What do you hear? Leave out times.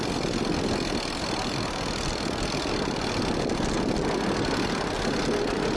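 Wind rushing over a phone microphone and road rumble from a bicycle rolling slowly down a paved street.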